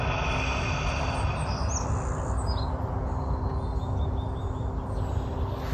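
Outdoor background noise: a steady low rumble with a faint steady hum, and a few short bird chirps about one and a half to two and a half seconds in.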